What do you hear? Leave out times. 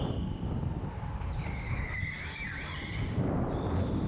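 Indoor go-kart at racing speed, heard from onboard: its tyres give short high squeals through the corners, several times, over a steady rush of wind on the microphone and the kart's motor.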